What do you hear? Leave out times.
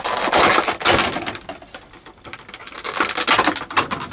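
Crinkling and rustling of a Funko Pop's cardboard box and clear plastic insert as the vinyl figure is taken out.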